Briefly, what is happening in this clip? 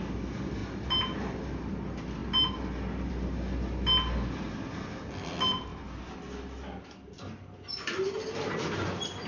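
Schindler-modernized Westinghouse elevator car riding up with a steady low hum and ride noise, kind of noisy.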